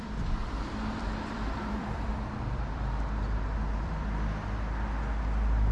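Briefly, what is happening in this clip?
Town street traffic.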